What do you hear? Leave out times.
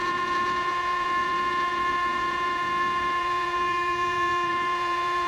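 FPV racing quadcopter's motors whining at one steady pitch with many overtones.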